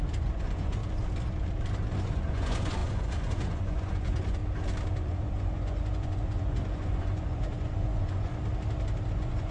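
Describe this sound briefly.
Volvo B7TL double-decker bus's six-cylinder diesel and drivetrain running loud and steady under way, heard from the driver's cab.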